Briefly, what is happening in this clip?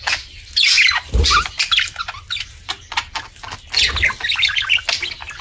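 Budgerigars chattering: quick runs of short chirps and warbles that come in bursts, with a few low thumps in between.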